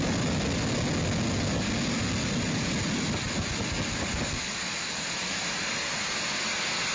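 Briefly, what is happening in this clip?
Turbine engine of a jet dragster running loud.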